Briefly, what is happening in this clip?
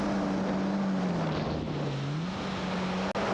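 Yamaha GP1800R SVHO jet ski's supercharged four-cylinder engine accelerating hard.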